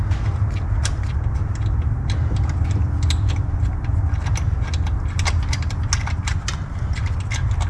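Ratchet wrench clicking in short, irregular runs as it works a spark plug out of the engine's head, over a steady low hum.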